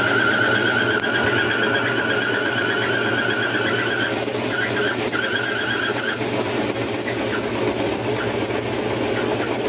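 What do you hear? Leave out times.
Frigidaire 1-18 top-loading washer spinning with its spray rinse running, a steady whirring drone.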